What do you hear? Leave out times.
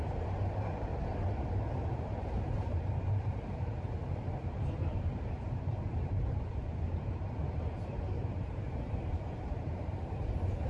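Toronto Rocket subway train on TTC Line 1 running at speed between stations, heard from inside the car.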